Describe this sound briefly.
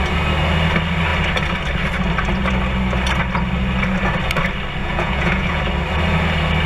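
Polaris RZR 4 side-by-side running along a dirt trail, heard from inside the open cab: a steady engine drone with shifting revs under a constant rattle and crunch of the chassis and tyres over rough ground.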